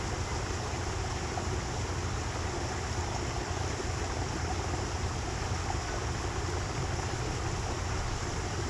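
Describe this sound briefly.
Steady rush of running water from a small stream, with a low rumble underneath.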